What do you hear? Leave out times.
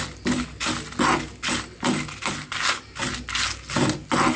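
A metal spoon scrapes and stirs whole spices, coriander seeds, dals and dried red chillies, as they roast in a small kadai.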